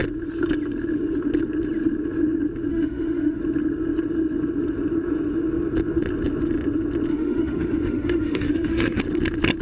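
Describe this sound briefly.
Noise of a bicycle ride picked up by a bike-mounted camera.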